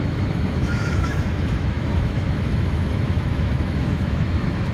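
Steady, deep cabin noise inside a Boeing 787-9 airliner descending toward landing: engine and airflow noise heard through the fuselage.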